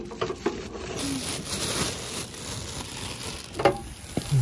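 Plastic bag crinkling as a raw steak is unwrapped, then a steady sizzling hiss from a charcoal grill, with a knock near the end as the steak goes onto the hot grate.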